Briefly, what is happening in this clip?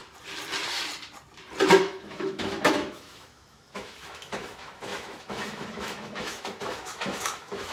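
Several cats eating wet food from tins and bowls on a tile floor: a steady jumble of wet chewing and licking, with a few louder knocks and clatters of the tins and bowls.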